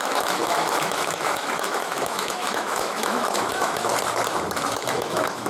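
Audience applauding: many separate hand claps in quick, irregular succession.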